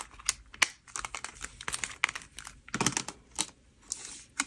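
Paper banknotes and a clear plastic cash envelope being handled: a run of quick, irregular crisp flicks and crackles as the bills are pulled out and straightened, with a soft knock about three seconds in.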